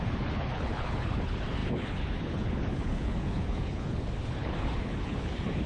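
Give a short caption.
Ocean surf breaking and washing around the legs in shallow water, with wind buffeting the microphone in a steady low rumble.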